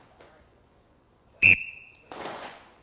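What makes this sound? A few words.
whistle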